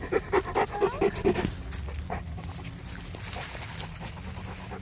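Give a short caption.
Bernese mountain dog panting in quick rhythmic breaths.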